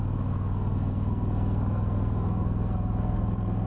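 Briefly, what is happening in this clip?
Road vehicle engine running at a steady cruise: a continuous low drone that shifts slightly in pitch now and then, with no breaks.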